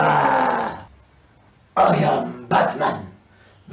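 A man's voice impressions: the tail of a Joker-style cackle trailing off in the first second, then, after a short pause, short gravelly growled sounds in a Batman-style voice.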